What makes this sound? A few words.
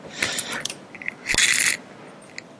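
clatter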